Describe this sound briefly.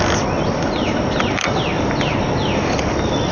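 A baitcasting reel during a cast: a sharp click.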